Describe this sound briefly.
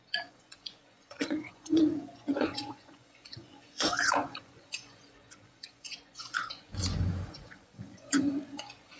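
Close-miked eating ASMR: a person chewing food.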